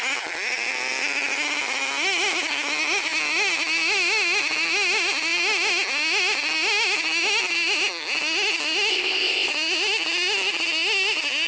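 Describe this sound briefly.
A Chinese-made copy of a Stihl 070 two-stroke chainsaw ripping a log of ulin (Borneo ironwood) lengthwise into boards. It runs hard under load, its pitch wavering as the bar is pushed along the cut.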